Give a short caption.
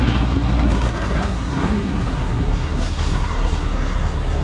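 City road traffic, cars passing on the street beside the pavement, with a steady low rumble and a few short clicks.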